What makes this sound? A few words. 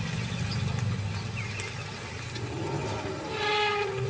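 elephant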